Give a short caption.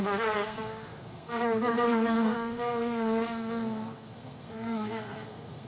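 An insect buzzing, its pitch wavering and gliding.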